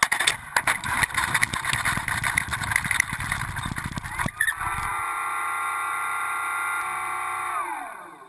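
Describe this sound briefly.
Onboard sound of an E-flite T-34 Mentor RC plane: its electric motor and propeller whine over wind rush, the pitch slowly falling.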